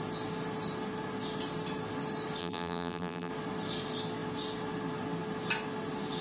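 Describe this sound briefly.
A running air fryer hums steadily with its fan while fish cooks inside.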